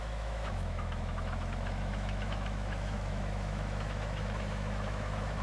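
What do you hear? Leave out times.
Diesel engines of a small crawler bulldozer and a tracked excavator running steadily while the dozer pushes dirt, with small shifts in the engine note.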